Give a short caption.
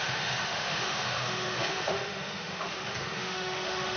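Komatsu PC250LC hydraulic excavator's diesel engine running under load while the house swings and the boom, arm and bucket are worked, with a hydraulic whine that comes and goes.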